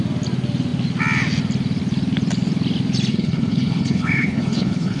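Two short, harsh bird calls, one about a second in and another about four seconds in, with a few faint chirps. Under them runs a steady low hum.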